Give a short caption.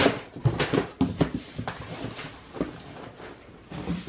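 Irregular rustling and soft knocks of close handling as a hand strokes a cat's fur on a fabric sofa.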